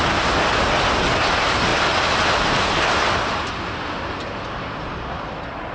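Shinkansen bullet train passing at high speed close by, a loud rushing noise of air and wheels on rail. About three seconds in the noise drops off sharply as the train goes by, then fades away.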